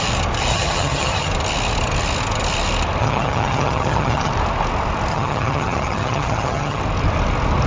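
Wind buffeting a windscreen-covered microphone while riding a road bike in gusty wind: a steady, fluctuating low rumble with a rushing haze over it. A high, even hiss in the first three seconds cuts off suddenly.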